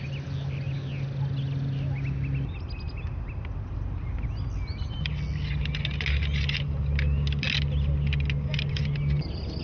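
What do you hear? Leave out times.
Small birds chirping over a steady low hum.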